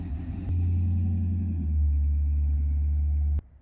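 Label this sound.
truck engine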